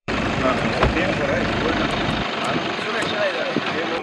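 Field audio of several people talking at once, cutting in abruptly just after the start, over a low rumble that stops about two and a half seconds in.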